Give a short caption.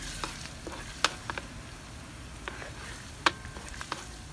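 Chopped garlic frying in soybean oil in a wok, sizzling steadily, while a wooden spatula stirs it and clacks against the pan now and then.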